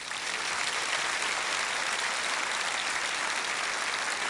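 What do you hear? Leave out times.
Large audience applauding.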